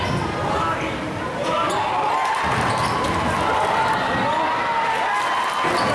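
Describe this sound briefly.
Live game sound from a basketball game on a hardwood gym floor: the ball bouncing, sneakers squeaking in short sliding chirps, and a steady murmur of crowd and player voices.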